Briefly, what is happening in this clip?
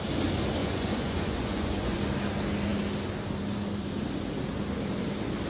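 Water rushing and churning in a sewage pump station's wet well as it is washed out with a high-pressure hose, over a steady machine hum.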